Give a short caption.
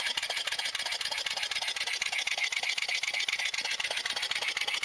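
Briggs & Stratton 3.5 hp lawnmower engine converted to run on compressed air, its camshaft modified to remove compression, running steadily on a little under 20 psi of air. It gives a rapid, even pulsing of air hiss, one puff per exhaust stroke, without a break.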